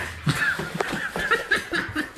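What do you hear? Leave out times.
A person's voice with laughter, making no clear words, while a boerboel puppy and a French bulldog play.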